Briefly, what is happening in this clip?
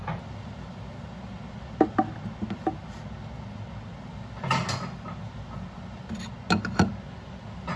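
Scattered light clicks and knocks, about eight of them spread unevenly, over a steady low hum.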